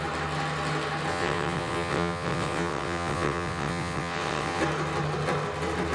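Live instrumental accompaniment for the whirling dance: a steady low drone under a dense, busy texture, with no breaks.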